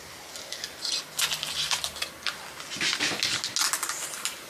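Protective plastic film being peeled off a clear plastic plaque by hand, giving irregular crinkling crackles that start about half a second in and grow louder toward the end.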